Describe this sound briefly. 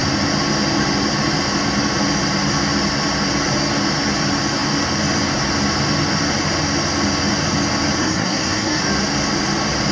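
Gas burner flame under a beaker of gold chloride solution, burning with a steady, unchanging rushing noise while the solution is heated for the oxalic acid reduction.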